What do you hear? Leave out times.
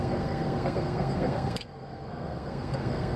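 Steady low hum of a moored ship's diesel engines, mixed with the indistinct voices of people nearby.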